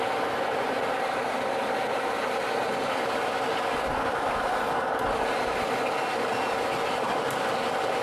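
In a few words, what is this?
lottery machine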